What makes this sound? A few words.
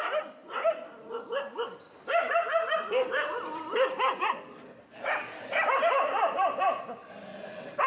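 puppy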